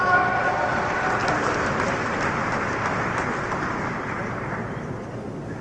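Audience applauding, fading gradually over several seconds.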